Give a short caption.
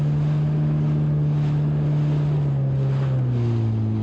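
Yamaha WaveRunner jet ski engine running at a steady cruising speed, with spray and water hiss off the hull.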